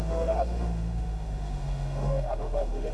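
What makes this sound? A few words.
car engine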